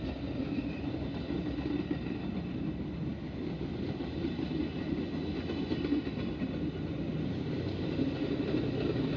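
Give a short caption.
Metra bilevel commuter train pulling out of the station alongside the platform, its rumble and wheel clatter growing steadily louder.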